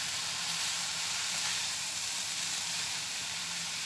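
Grated carrot, grated potato and chicken strips sizzling steadily in a frying pan while being stirred with a spatula and wooden spoon.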